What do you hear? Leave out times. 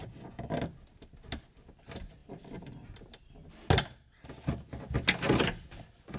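Hands working inside a steel pickup tailgate, pulling the old wiring harness and its plastic retaining plugs out through the brackets: scattered clicks, knocks and rustling.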